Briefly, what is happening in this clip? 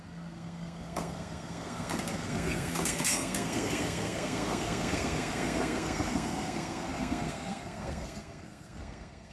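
A train passing by.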